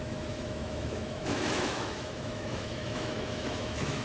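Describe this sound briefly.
Multihead weighing line with its belt conveyors running: a steady mechanical din over a constant hum.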